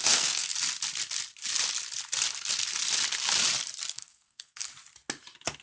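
Plastic packaging, cellophane and bubble wrap, crinkling and rustling loudly as it is handled and pulled away for about four and a half seconds, followed by a few light, sharp taps near the end.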